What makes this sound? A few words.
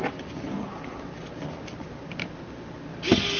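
electric screwdriver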